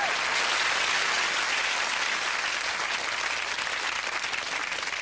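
Studio audience applauding, dense and steady, easing off slightly toward the end.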